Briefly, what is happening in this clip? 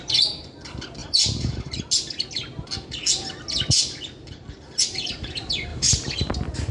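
Budgerigars chirping: a run of many short, high chirps, some overlapping.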